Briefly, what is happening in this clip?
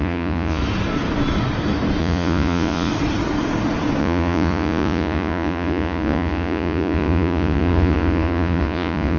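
Ride noise from an e-bike.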